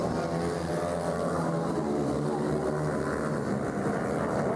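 150cc dirt bike engines running hard, their pitch rising and falling as the riders accelerate and ease off through the course, with more than one engine heard at once.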